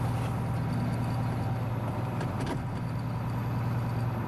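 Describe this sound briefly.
International Harvester 956 XL tractor's six-cylinder diesel engine running steadily under load while pulling a reversible plough, heard from inside the cab.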